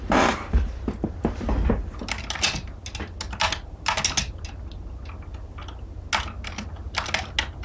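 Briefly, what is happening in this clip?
Typing on a computer keyboard: several short runs of keystrokes separated by pauses.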